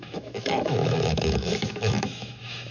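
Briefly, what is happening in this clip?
Pencil scratching and rubbing across paper on a clipboard in short strokes while drawing.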